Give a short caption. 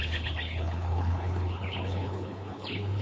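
Wild birds chirping and calling.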